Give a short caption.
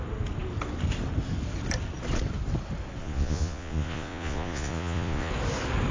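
Wind noise on an action camera's microphone while a mountain bike rolls over paved sidewalk and asphalt, with scattered small clicks and rattles from the bike.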